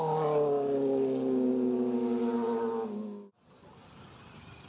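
Motor scooter engine carrying two riders up a steep grade, its loud steady note sinking slowly as it labours. About three and a half seconds in it breaks off abruptly, and only fainter engine and road noise follows.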